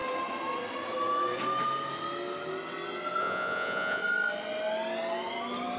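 Keio 7000 series electric commuter train accelerating, heard from inside the passenger car: several traction motor and gear whines rise steadily in pitch over the running noise.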